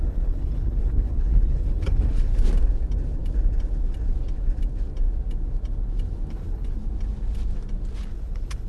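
A car driving along a road: a steady low rumble of engine and road noise, with scattered faint clicks and knocks.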